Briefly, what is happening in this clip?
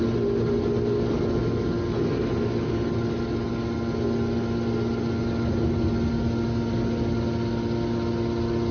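Electric-hydraulic power unit of a scrap-metal baler running with a steady hum, its low rumble swelling at times as the press works, with a couple of sharp metallic knocks.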